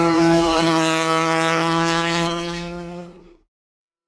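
Citroën DS3 WRC rally car engine running at one steady pitch. The sound fades out near the end.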